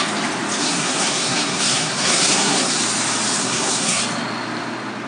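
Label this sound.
water tap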